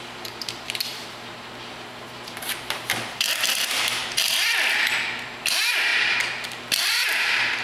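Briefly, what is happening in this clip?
Handheld power driver running the front through-bolts out of a Denso 10PA A/C compressor.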